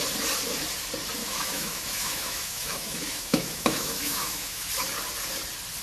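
Chopped tomatoes and spice masala sizzling in ghee in a metal karahi, stirred and scraped with a metal spoon. The spoon knocks sharply against the pan twice a little past halfway.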